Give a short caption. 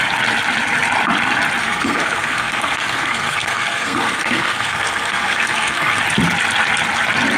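Steady hiss of heavy rain, with scattered short knocks of a knife cutting on a wooden cutting board.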